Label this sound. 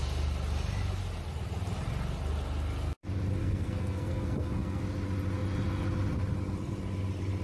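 boat engine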